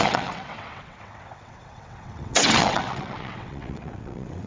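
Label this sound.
rifle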